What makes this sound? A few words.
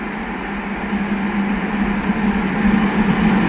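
freight train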